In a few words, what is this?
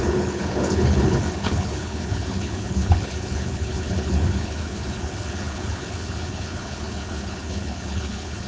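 rumble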